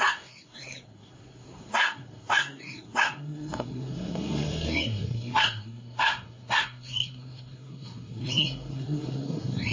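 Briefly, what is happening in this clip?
A dog barking: sharp, loud barks in quick groups of three, three groups in all, with fainter high calls in between.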